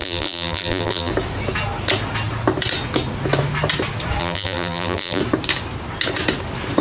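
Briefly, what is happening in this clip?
Small steel hand tools and engine parts clicking and clinking irregularly while a 26cc two-stroke weed eater engine is unbolted and taken apart by hand.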